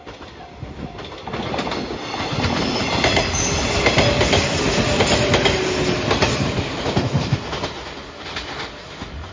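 JR 115 series electric train passing close by. The level-crossing bell rings at first, then the train grows loud from about one and a half seconds in, with quick clicks of wheels over rail joints, and fades toward the end as it moves away.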